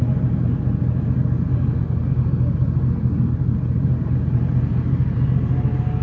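Diesel engine of a two-masted wooden gulet running under power: a low, steady drone.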